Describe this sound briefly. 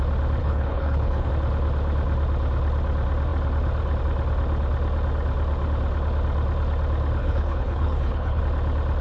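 Grumman AA-5-series light aircraft's piston engine and propeller running steadily at low taxi power, heard from inside the cabin as an even low drone.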